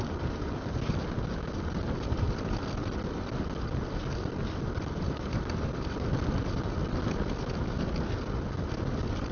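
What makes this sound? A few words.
wind noise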